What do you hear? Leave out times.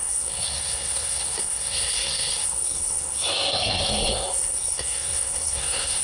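Handheld camera handling noise: scattered clicks and rustles over a steady high hiss and low hum.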